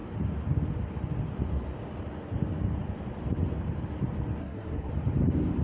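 Low, uneven rumbling background noise with a few soft thumps.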